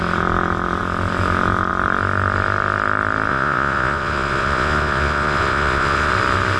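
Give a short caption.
Motorcycle riding at speed on a wet road: a steady engine hum over the rush of wind and tyre spray.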